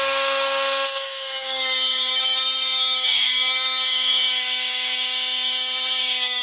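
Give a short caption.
Parkside cordless mini angle grinder's cut-off disc running and cutting through a printed circuit board.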